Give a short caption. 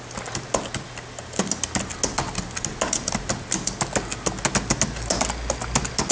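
Typing on a computer keyboard: irregular runs of key clicks.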